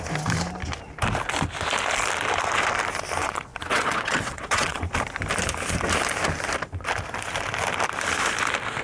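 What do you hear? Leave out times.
Butcher paper crinkling and rustling as it is folded tightly around a rack of ribs, with irregular crackles throughout.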